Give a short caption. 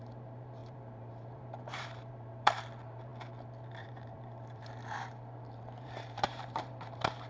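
Gear being handled.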